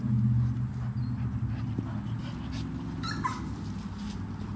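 American bully dogs play-fighting, making dog vocal sounds that include a short whimper a little past three seconds in. A steady low hum runs underneath in the background.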